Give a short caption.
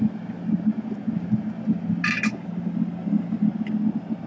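Steady low mechanical hum and rumble of a running machine.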